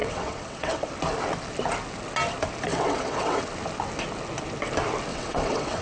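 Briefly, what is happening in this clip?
Syrup of corn syrup and sugar bubbling at the boil in a nonstick pan while a wooden spatula stirs it, with sharp taps and scrapes of the spatula against the pan scattered through.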